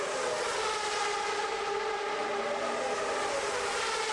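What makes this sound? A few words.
race car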